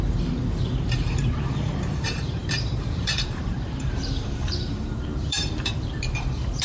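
Forks and knives clinking against plates as two people eat: a handful of scattered, sharp clinks, the loudest a little after five seconds in.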